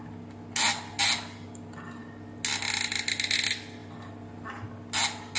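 Hands handling a plastic steam iron and its cord: two sharp clicks about half a second in, a rough scraping rub near the middle, and a few more clicks near the end, over a steady low hum.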